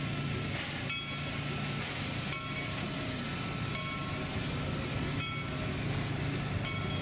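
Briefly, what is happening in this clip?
Narrow-gauge steam locomotive of the Maui Sugar Cane Train arriving.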